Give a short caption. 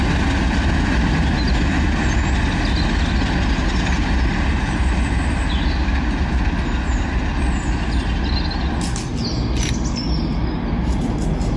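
Distant diesel locomotive rumble from a Class 37 and Class 50 pair, the deep steady sound of their English Electric engines heard from afar as the train approaches.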